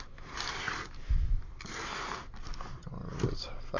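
Cardboard shipping case handled and turned in the hands: scraping and rubbing on the cardboard, with a dull knock about one and a half seconds in.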